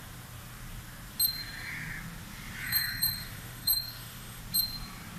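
Sokkia SET530R total station's keypad beeping as its arrow keys are pressed: five short, high beeps, unevenly spaced, two of them close together about three seconds in.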